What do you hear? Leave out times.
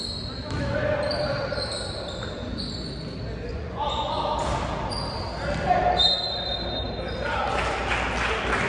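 Basketball game on a hardwood gym floor: the ball bouncing, sneakers squeaking in short high chirps, and players and spectators calling out, all echoing in a large hall.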